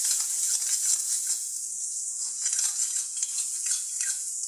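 Steel spoon stirring onion-garlic chutney paste frying in a stainless steel kadai, with repeated irregular clinks and scrapes of metal on metal over the steady sizzle of the oil.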